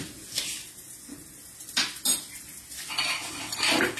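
A few scattered light clinks and knocks of kitchenware as a bowl and utensil are handled, with quiet stretches between them.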